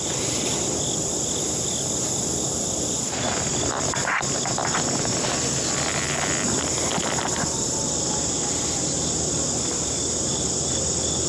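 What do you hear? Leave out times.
Steady, high-pitched insect chorus.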